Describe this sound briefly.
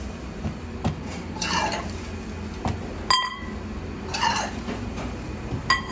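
Ramen bowls and metal utensils clinking and clattering in a ramen kitchen.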